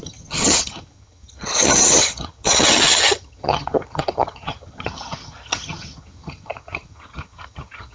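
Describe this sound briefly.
Close-miked eating of cream buldak spaghetti.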